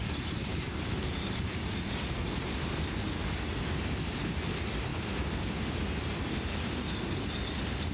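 A freight train's hopper cars rolling past at close range: a steady, loud rumble of steel wheels on the rails.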